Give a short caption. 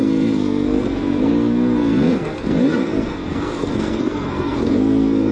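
Off-road motorcycle engine revving up and down over and over.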